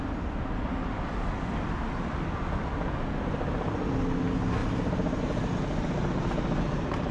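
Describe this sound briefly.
City street traffic: a steady rumble of passing cars.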